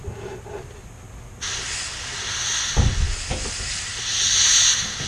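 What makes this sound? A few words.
airbrush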